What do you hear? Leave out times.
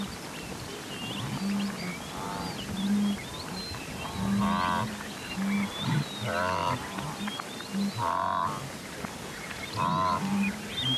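A herd of blue wildebeest calling: a steady run of short, low grunts.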